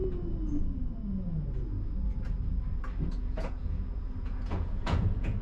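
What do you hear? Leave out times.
Siemens Combino tram's electric drive whining down in pitch as the tram brakes to a halt, over a steady low rumble.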